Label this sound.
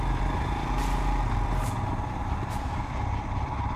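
motorcycle engine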